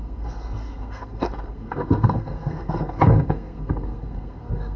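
Contents being packed back into a cardboard gift-set box: light rustling with a few scattered knocks, the loudest about three seconds in.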